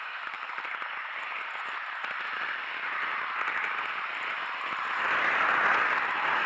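N-gauge KATO E257 model train running along the track, picked up by a camera riding on it: a steady crackly hiss of wheels on rails, growing louder about five seconds in as the train goes into a tunnel.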